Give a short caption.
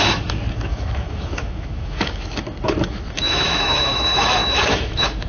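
Cordless drill driving a small screw into a wooden trigger part.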